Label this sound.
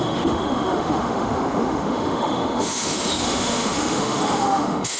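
train air brake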